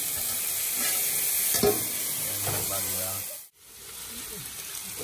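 Chicken and vegetables sizzling on a Blackstone flat-top griddle, with a spatula and wooden spoon stirring and scraping, and one sharp metal clink about two seconds in as a steel dome lid is handled over the food. The sound cuts out abruptly near the end, then the sizzle comes back quieter.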